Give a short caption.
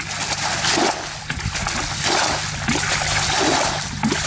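Muddy pond water being bailed with a plastic bucket.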